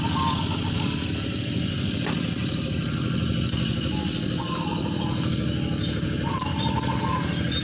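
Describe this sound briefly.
A motor running steadily with a low, even throb.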